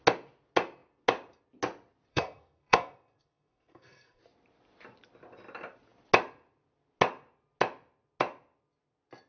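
Cleaver chopping through braised duck necks on a wooden chopping board: seven evenly spaced chops, about two a second, then a short pause and four more chops.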